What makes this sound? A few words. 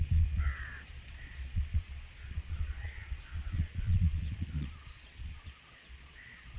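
crow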